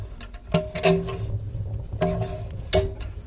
wood stove handle turning 01
In this clip, I mess around with a woodstove's handle. It's nice and squeaky :) You can hear woodstove heating up in the background.